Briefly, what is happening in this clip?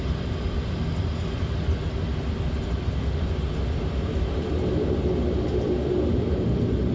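Bombardier Dash 8 Q400's Pratt & Whitney PW150A turboprop engines and propellers droning steadily at low taxi power, heard from inside the passenger cabin while the aircraft taxis after landing.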